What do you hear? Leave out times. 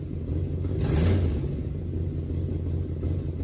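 AC Aceca-Bristol's 2-litre Bristol straight-six being cold started: after a few faint ticks.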